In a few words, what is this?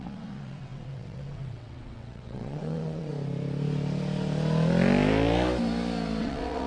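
vehicle engine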